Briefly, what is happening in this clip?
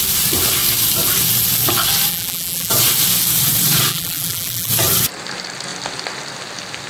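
Chicken liver pieces sizzling on a hot iron tawa while a flat steel spatula scrapes and taps the pan.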